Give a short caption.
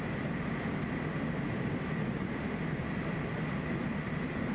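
Cabin running noise of a TEMU2000 Puyuma electric multiple unit travelling at speed: a steady, unbroken rumble with a thin high tone held throughout.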